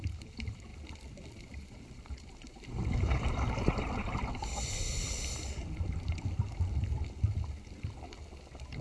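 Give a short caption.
Scuba diver breathing through a regulator underwater: about six slow breath cycles, each a low rumble of exhaled bubbles with a short high hiss of the inhale.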